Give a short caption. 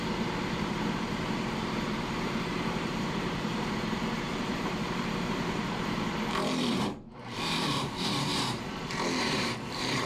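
A motor-driven cutting machine with blades running steadily.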